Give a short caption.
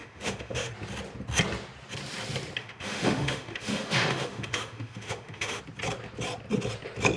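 Corroded metal threads of a faucet handle base scraping and grinding in irregular strokes as it is screwed back on by hand, white vinegar wetting the threads.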